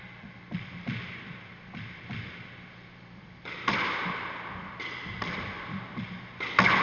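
Squash rally: the ball struck by rackets and smacking off the court walls, each hit echoing around the court, with footfalls on the wooden floor between. The loudest hits come about four and seven seconds in.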